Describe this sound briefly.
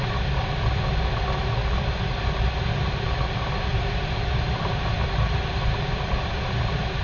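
Steady flight-deck noise of an Airbus A321 in flight on final approach: an unbroken hum and rush, strongest low down.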